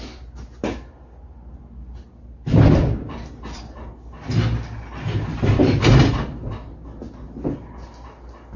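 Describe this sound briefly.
Scattered metal clunks and knocks from an engine hoist and the engine hanging on it as it is lowered and worked into a truck's engine bay.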